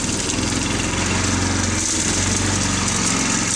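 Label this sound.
lawn mower engine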